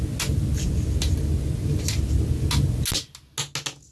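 Spring-loaded missile launcher on a M.A.S.K. Detonator toy firing with one sharp snap about three seconds in, after a few faint clicks. The sound then nearly cuts out, with two brief clicks.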